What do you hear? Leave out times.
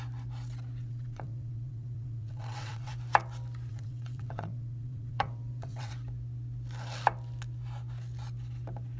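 Knife cutting through zucchini on a wooden cutting board.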